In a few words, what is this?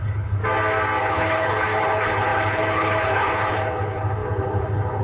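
train horn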